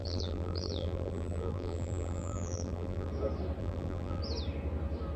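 Birds calling: short, high chirps that drop in pitch, repeated several times, with one longer downward-sliding whistle about one and a half seconds in, over a faint steady low hum.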